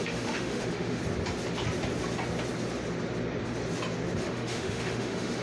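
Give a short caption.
Steady low hum of room noise.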